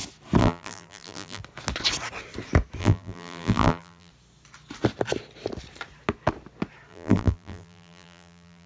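Handling noise close to the phone's microphone: rustling and scattered knocks and thumps as a backpack is rummaged through and the phone is moved about. The sharpest knocks come about half a second in and about four seconds in, with stretches of quiet between.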